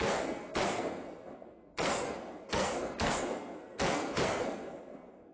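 MGS Firearms Citizen Rifle, an AR-15-style semi-automatic rifle, firing about seven single shots at an uneven pace, each with a decaying echo. Faint metallic pings follow some shots as the steel targets are hit.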